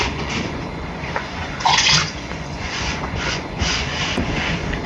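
Diced raw potatoes dropped by the handful into a pot of chicken broth: one clear splash about two seconds in, with fainter splashes after it.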